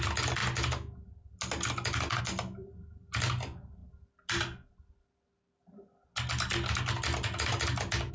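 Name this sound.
keyboard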